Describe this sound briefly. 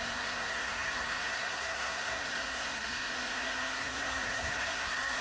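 Starter of a Shvetsov ASh-62 nine-cylinder radial aircraft engine whining as it winds up, its pitch rising slowly and steadily.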